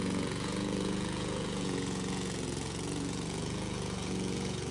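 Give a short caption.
Petrol lawn mower engine running at a steady speed.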